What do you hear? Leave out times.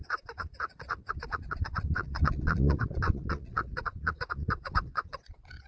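Chukar partridge calling.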